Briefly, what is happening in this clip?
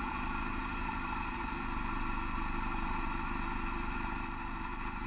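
Scania DC16.02 V8 turbo-diesel on an engine dynamometer with the load coming off, settling to a steady run near 1,500 rpm at light load.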